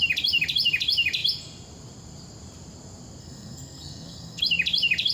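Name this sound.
songbird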